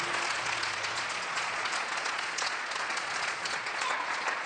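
Audience applauding: dense clapping that slowly thins out and fades toward the end.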